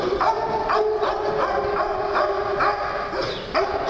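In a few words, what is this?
dog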